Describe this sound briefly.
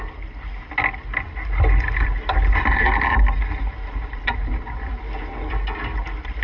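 Water rushing along the hull of an S2 9.1 sailboat under sail, with wind rumbling on the microphone. Several louder surges of water noise come through.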